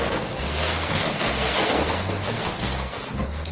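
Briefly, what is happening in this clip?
Clear plastic wrapping being pulled and crumpled off a new mattress: dense crinkling and crackling, with low repeating bass notes underneath.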